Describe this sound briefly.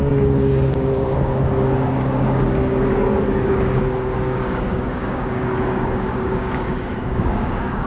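A motor vehicle engine drones over a steady rushing noise.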